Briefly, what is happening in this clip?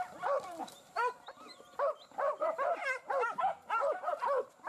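A pack of hunting dogs barking and yelping almost without pause in quick, overlapping calls, the sound of dogs giving chase on wild boar.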